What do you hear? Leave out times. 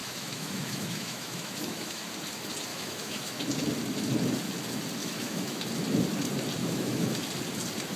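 Steady rain falling in a thunderstorm.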